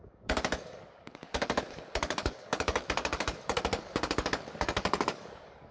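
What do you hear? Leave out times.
Rifle gunfire from an M4-style carbine: two single loud shots with a long echoing tail.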